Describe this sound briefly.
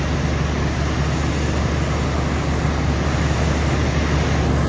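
High-pressure cleaning nozzle on a sewage truck's water hose spraying a fan of water under test pressure, a steady loud hiss, over the steady drone of the truck's engine driving the water pump.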